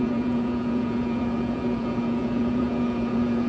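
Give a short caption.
Steady electric hum, like a kitchen appliance running, holding one low pitch throughout.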